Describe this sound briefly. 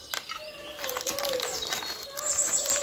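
Plastic-and-foil Oreo wrapper crinkling in bursts as the cookie packet is pulled open and the stack slid out.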